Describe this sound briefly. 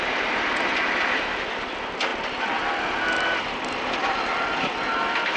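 Competition car's engine, heard from inside the cabin, revving hard through the gears on a hillclimb run: its pitch climbs, drops at each gear change and lifts again for the corners.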